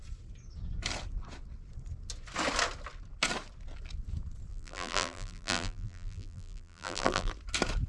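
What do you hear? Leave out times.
Irregular crunching, scraping and knocking.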